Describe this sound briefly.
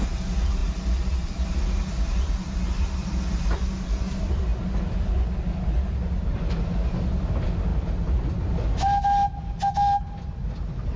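Cab of an 1882 Baldwin oil-fired narrow-gauge steam locomotive under way: a steady low rumble of the running locomotive.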